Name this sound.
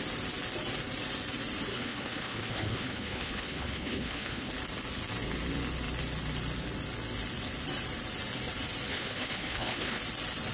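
stir-fry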